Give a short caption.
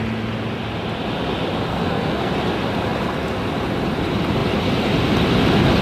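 A huge flock of shorebirds in flight low over the water: a steady rushing noise of massed wings and birds.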